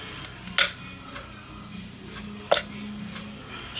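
Two sharp clicks about two seconds apart from the small metal push buttons of an N1201SA handheld RF vector impedance analyzer, pressed while it is being switched on.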